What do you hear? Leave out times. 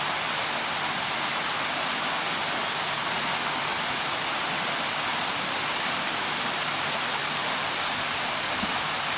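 A steady, even hiss that does not change, with no calls or other distinct sounds.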